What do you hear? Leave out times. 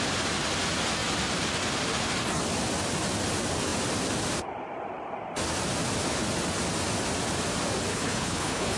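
Floodwater of the Piracicaba River rushing over its rapids: a loud, steady roar of water.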